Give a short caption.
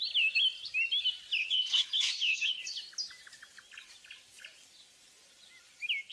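Small birds singing.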